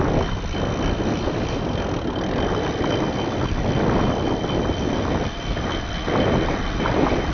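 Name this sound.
wind noise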